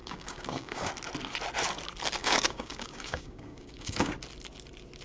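Foil trading card packs crinkling and rustling as they are pulled out of a cardboard retail box and handled. The handling quietens after about three and a half seconds, and there is one sharper tap soon after.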